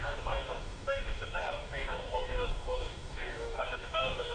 Jacksons Ln, Scarborough, UK - gold cup 2022 ... 600 practice ...
the steve henshaw gold cup ... 600 group one and group two practice ... dpa 4060s on t-bar on tripod to zoom f6 ...